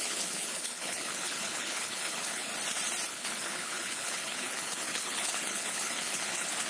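Beef with ginger and garlic sizzling in oil in a clay pot over medium-low heat: a steady hiss. A few faint soft knocks come as pieces of fried tofu are laid on top.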